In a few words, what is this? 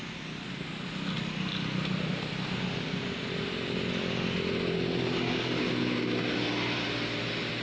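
vehicle engine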